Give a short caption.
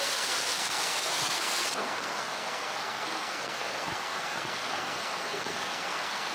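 Heavy rain falling on the water of a pool, a steady hiss.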